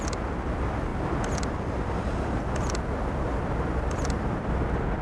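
Steady low outdoor rumble, with a short hissing whoosh about every second and a half from burning steel wool being whirled round on a line, throwing sparks.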